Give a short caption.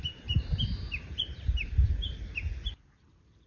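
Japanese bush warbler singing. First comes a rapid run of repeated high notes over heavy low rumbling from strong wind on the microphone.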